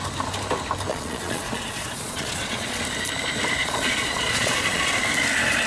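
Electric RC scale trail truck (Element RC Enduro Sendero) driving over leaf litter and twigs: small crackles from debris under the tyres, and the whine of its motor and gearbox, which grows louder about halfway through as the truck comes closer.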